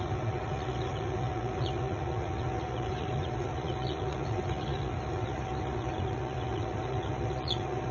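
Two-week-old chicks peeping faintly a few times over a steady hum that carries a thin, constant high tone.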